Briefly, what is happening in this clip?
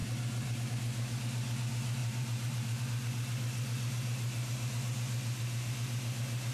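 1968 Chevrolet Chevelle's V8 idling steadily with a low, even exhaust rumble, held at idle without revving.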